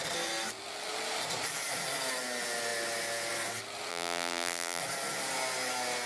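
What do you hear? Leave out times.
Angle grinder grinding a metal blade strip, its motor pitch sagging and recovering as the disc bites into the metal.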